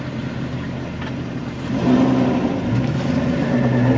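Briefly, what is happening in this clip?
Muscle car engine idling and being revved, heard from inside the cabin.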